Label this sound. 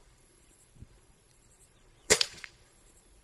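air rifle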